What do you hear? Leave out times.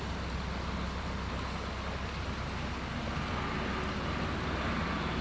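Narrowboat's diesel engine running steadily at low cruising revs, a low rumble.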